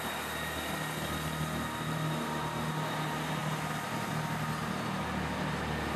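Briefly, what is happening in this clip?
Chiltern Railways diesel multiple unit running at the platform, its underfloor diesel engines giving a steady low hum.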